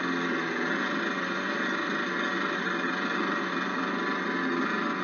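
Miniature prototype opposed-piston engine running steadily at a constant speed.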